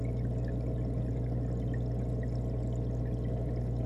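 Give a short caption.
Aquarium running water and pump hum heard underwater through a camera's waterproof housing: a steady low hum under a muffled, churning rush, with faint scattered ticks.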